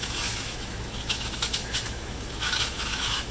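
Small knife paring the skin off a Honeycrisp apple: a few short spells of soft scraping and slicing, over a faint steady low hum.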